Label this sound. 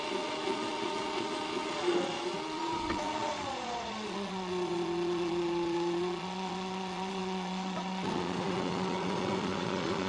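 electric motor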